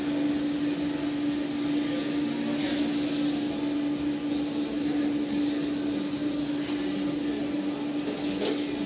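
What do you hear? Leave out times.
A steady machine hum holding one low pitch, over a background of faint indistinct voices.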